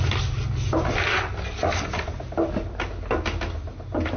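Footsteps going down wooden basement stairs: a series of footfalls, roughly one to two a second, growing fainter as the walker descends.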